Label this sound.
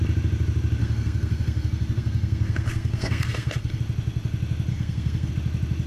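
scooter exhaust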